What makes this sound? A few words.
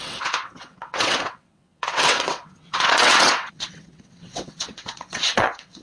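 wooden slats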